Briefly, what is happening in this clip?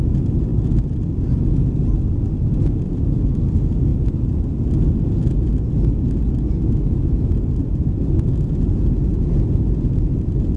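Steady low rumble inside the cabin of a Boeing 737-900ER taxiing, its CFM56-7B engines at idle and the airframe rolling over the taxiway.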